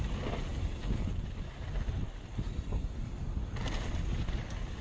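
Wind rushing over a bike-mounted camera's microphone on a fast mountain-bike descent down a steep dirt ridge, mixed with tyre and dirt noise. It turns harsher and brighter for a moment about three and a half seconds in.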